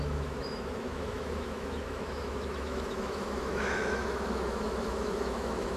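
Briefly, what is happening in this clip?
Honeybees buzzing steadily in a dense, even hum from a colony swarming over opened hive frames.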